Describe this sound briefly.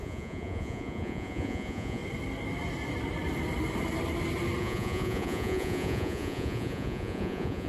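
Tokyo Metro 7000 series train pulling out of the station.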